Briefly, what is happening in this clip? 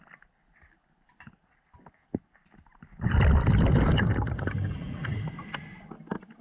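Scuba diver's exhaled bubbles from the regulator, heard underwater.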